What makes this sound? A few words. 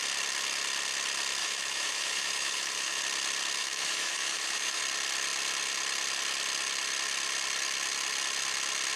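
air compressor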